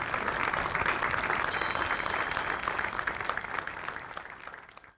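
Audience applauding, a dense patter of many hands clapping that fades away and cuts off near the end.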